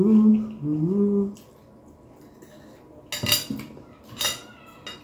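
A two-note closed-mouth hum of enjoyment, "mm-hmm", while chewing. About a second later, metal forks clink twice on glass plates, about a second apart, with a short ring.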